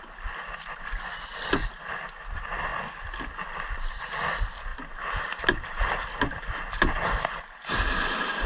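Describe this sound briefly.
Kayak being paddled with a double-bladed paddle.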